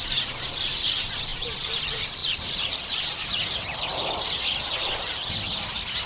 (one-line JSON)
{"title": "Αντίγονος, Ελλάδα - Sonic enviroment", "date": "2021-10-15 23:45:00", "description": "Record by: Alexandros Hadjitimotheou", "latitude": "40.64", "longitude": "21.76", "altitude": "564", "timezone": "Europe/Athens"}